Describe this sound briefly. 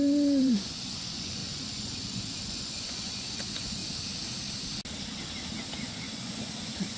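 Steady high-pitched insect chorus.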